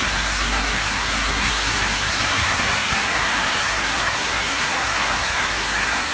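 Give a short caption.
Steady rain falling, an even hiss of rain on grass and the ground outdoors.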